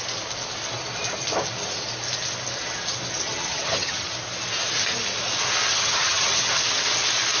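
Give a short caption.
Butter sizzling under a batter-coated stuffed bread square frying on low heat on an iron tawa (griddle pan), with a few short taps of a wooden spatula on the pan.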